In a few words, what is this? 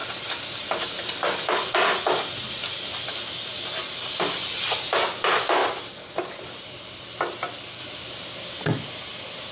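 frying meat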